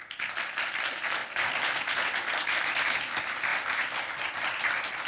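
Audience applauding, swelling over the first second or so and thinning out near the end.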